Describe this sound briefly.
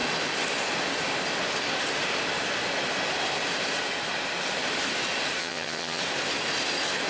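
Freight train coal hopper cars rolling steadily past close by: a loud, continuous rumble of steel wheels on rail, with clicks over the rail joints and a faint high wheel squeal now and then.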